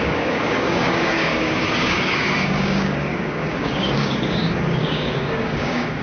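Several NASCAR Cup stock cars' V8 engines running together on the track, a steady, dense mix of engine tones.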